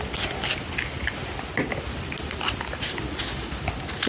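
Soft clay-like slime squeezed and kneaded in the fingers, giving faint sticky clicks and crackles, with a louder click near the end.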